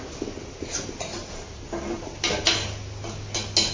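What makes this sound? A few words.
stirring spoon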